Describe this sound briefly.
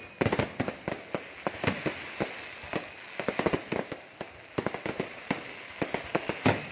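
Fireworks display.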